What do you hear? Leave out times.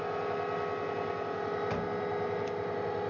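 Clausing Colchester 600 Series 13" x 40" geared-head lathe running with its spindle at 800 RPM: a steady hum and whine from the headstock gear train and 3 hp motor.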